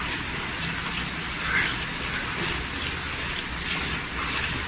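Blended chilli, shallot and garlic paste sizzling steadily in hot oil in a steel pot while milk is poured in; a fairly faint, even hiss.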